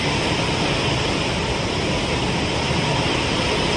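A steady, loud rushing and rumbling noise with no clear pattern, like air-conditioning or recording hiss in the hall.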